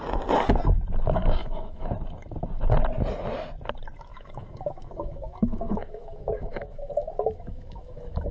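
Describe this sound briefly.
Underwater water noise through a camera housing, gurgling and rumbling, with many sharp knocks and clicks from the speargun rig moving through the water.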